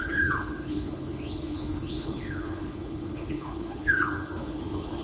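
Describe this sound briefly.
Birds calling.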